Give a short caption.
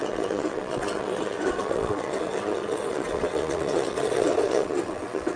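Bench drill press running steadily while a small metal part is drilled.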